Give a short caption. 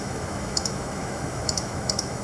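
Sharp clicks from working a computer's mouse and controls.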